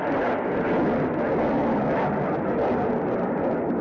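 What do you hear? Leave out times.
Aircraft flying past.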